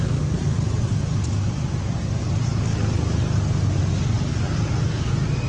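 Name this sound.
engine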